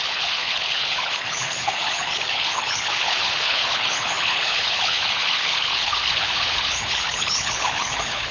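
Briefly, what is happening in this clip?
Steady rushing of a flowing stream.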